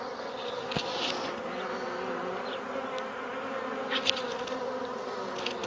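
A cluster of honeybees on the ground buzzing steadily, a low wavering hum, with a few brief high ticks along the way. The bees are huddled together while under attack by ants.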